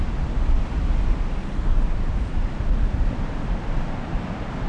Soundscapes > Nature
Manzanita, 03/2025, windy beach day
A short clip of a windy beach day.
beach, daytime, kids, manzanita, oregon, waves, wind